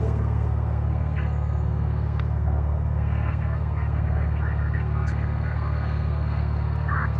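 A car's engine idling steadily, heard from inside the cabin as an even low drone, with a few faint clicks.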